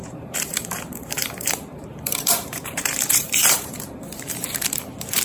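Foil booster-pack wrapper crinkling and crackling as it is cut with scissors and pulled open by hand, with two louder crackles about midway.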